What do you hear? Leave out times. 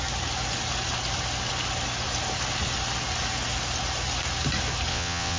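Chopped onions and garlic sizzling steadily in oil in a frying pan.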